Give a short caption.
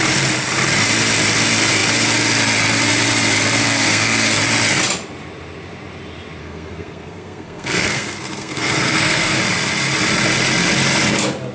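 Industrial flat-bed sewing machine stitching cloth in runs.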